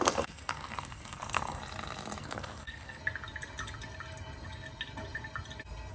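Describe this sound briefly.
Hot water poured from a kettle into a glass measuring cup.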